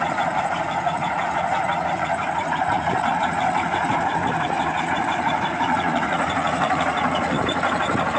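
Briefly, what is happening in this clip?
Rice combine harvester running while it cuts standing rice.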